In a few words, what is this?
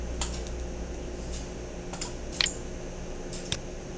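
mouse and keyboard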